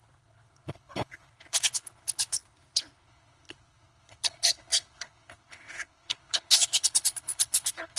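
Baby pigtail macaque squealing in short, shrill, piercing cries, coming in three bouts with a fast run of squeals near the end.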